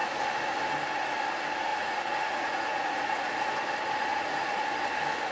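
Horizontal metal-cutting bandsaw running steadily as its blade saws through a 90 mm metal tube, a constant mid-pitched whine.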